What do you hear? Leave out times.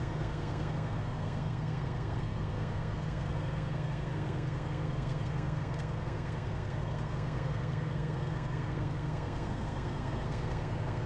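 Detroit diesel engine of a Peterbilt 379 semi truck running steadily in a low, even drone with no change in pitch, with a few faint clicks.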